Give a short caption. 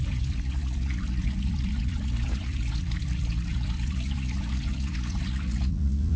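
Water trickling and splashing as it falls off a rock ledge into a garden pond, over a low steady hum.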